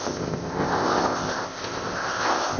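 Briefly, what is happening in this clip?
Wind rushing over the microphone of a skier's helmet camera during a fast downhill run.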